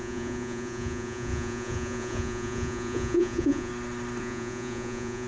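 Steady electrical mains hum with a ladder of overtones. About three seconds in come two short low pitched sounds, close together.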